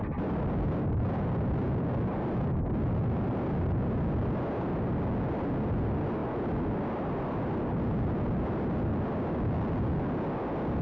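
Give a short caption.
Steady, loud wind rush on the onboard camera's microphone as a high-power rocket descends.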